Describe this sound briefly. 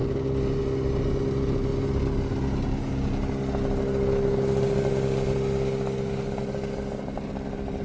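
Cuyuna 430 two-cylinder two-stroke engine of a powered parachute running steadily at a fast idle.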